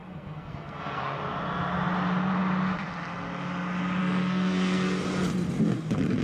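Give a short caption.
Citroën DS3 rally car driven flat out toward the camera and past it.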